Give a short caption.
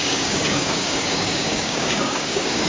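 Factory machinery making hinges, including metal-stamping presses, running together as a loud, steady din of metallic clatter and hiss.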